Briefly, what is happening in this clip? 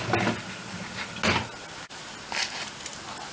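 A desk drawer sliding open and small items rattling and clicking as a plastic tool is taken out.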